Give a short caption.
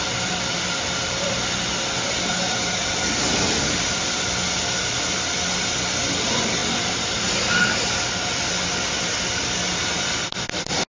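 Thermwood Model 67 CNC router running: a steady hiss over a low hum, swelling slightly a few times as the machine works.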